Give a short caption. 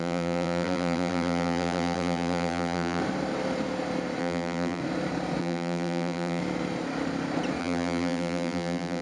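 Motorcycle engine running under way.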